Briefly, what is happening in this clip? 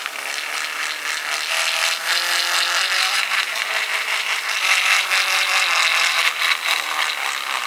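Small stepper motor driving a KATO Chibiloko N-scale model steam locomotive slowly along the track: a whine that shifts pitch in steps, over a busy rattle and ticking of the gears and wheels.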